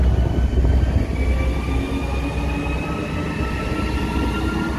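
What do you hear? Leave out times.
Blue Pågatåg electric commuter train pulling away from the platform, its electric traction motors rising in a whine as it accelerates, over a low rumble of the train.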